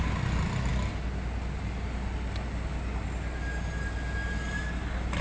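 Steady low rumble of idling truck engines, with a faint thin whine partway through and a short burst of hiss near the end.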